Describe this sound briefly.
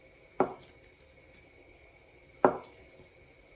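Chef's knife cutting down through a block of tofu and knocking on a plastic cutting board: about six sharp taps, unevenly spaced.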